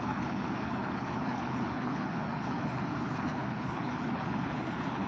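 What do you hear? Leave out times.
Combine harvester running steadily while cutting paddy.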